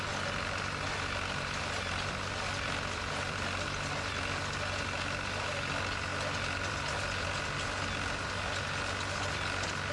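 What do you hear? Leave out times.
John Deere 820 diesel tractor engine running steadily, pulling and driving a New Idea 551 square baler in the field.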